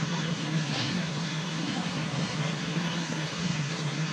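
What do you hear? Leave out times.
Steady low hum with a fainter hiss above it, constant throughout, with no speech.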